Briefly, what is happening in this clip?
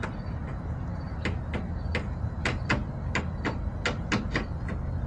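A chicken pecking at a hard surface.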